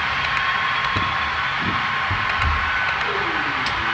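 Model autorack cars rolling past on the track: a steady rushing of wheels on the rails with a faint steady whine and light scattered clicks.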